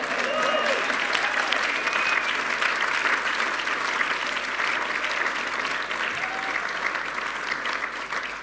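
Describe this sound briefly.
Audience applauding.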